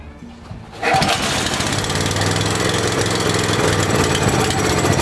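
Small single-cylinder generator engine catching about a second in and then running steadily. It is running on choke: it still only runs on choke, and the trouble is put back by the intake manifold, an air leak.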